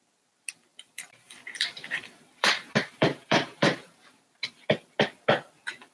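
A few light clicks and a brief rustle, then two runs of sharp knocks on a hard surface, five and then four, at about three a second.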